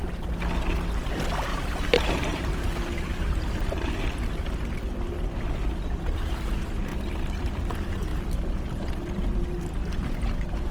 공지천 얼음 끝에서 floating ice edge ２１年１２月３１日
공지천 얼음 끝에서_floating ice edge_２１年１２月３１日